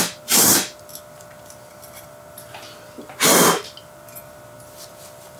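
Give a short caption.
Hand stone rubbed over the aluminium fitment tabs on the front of an LMT MARS-H upper receiver, taking down material so the tight takedown pins will fit. It goes in quick runs of short strokes broken by pauses.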